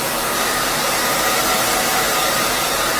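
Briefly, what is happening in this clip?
Handheld hair dryer running steadily, an even rush of blown air with a steady high hum, drying wet paint.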